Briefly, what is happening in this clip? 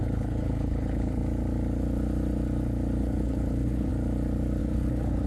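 Four-wheeler (ATV) engine running steadily while riding along.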